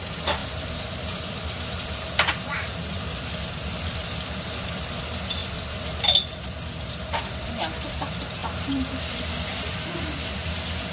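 Tomato wedges and green onion sizzling steadily in oil in a frying pan, with a few short sharp clinks of a spoon and utensils as they are seasoned, and a spatula stirring the pan near the end.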